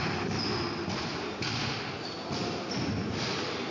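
A few dull thuds ringing out in the echo of a large sports hall, about half a second in, about one and a half seconds in (the loudest) and again near the end. Under them runs a faint murmur of voices with brief high squeaks.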